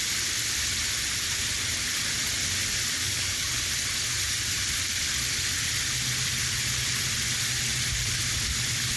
Sound effects > Objects / House appliances
WATRSpray-Samsung Galaxy Smartphone, MCU Hose, On Water Nicholas Judy TDC
A water hose spraying on water.
hose, Phone-recording, spray, water